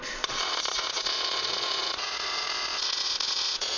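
Wire-feed (MIG) welder arc crackling and sizzling steadily as it lays a weld on quarter-inch flat stock under the engine plate.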